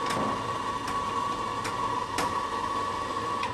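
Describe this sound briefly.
Espresso coffee grinder running with a steady whine.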